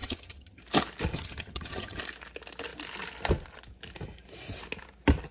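Plastic ham wrapping crinkling and rustling as a spiral-sliced ham is pulled from it and pushed down into a slow-cooker crock, with a few dull knocks along the way.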